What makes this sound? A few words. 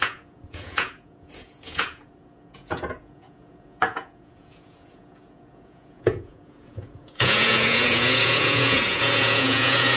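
knife, blender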